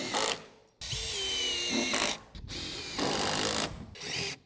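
Cordless drill driving screws into wood blocking, in several short runs with pauses between. The motor whine drops in pitch as each screw loads it.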